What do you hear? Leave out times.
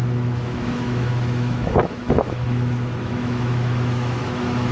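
Heavy diesel machinery of a land drilling rig running under load while the mast is lowered.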